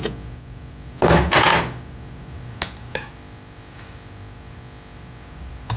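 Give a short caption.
Plastic jar lids, a metal spoon and a plastic mug knocking and clicking on a tabletop.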